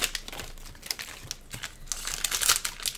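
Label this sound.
card pack wrapper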